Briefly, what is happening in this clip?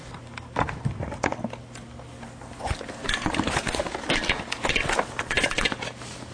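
Handling noise of a video camera being picked up and turned round.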